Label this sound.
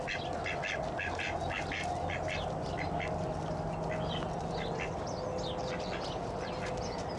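duck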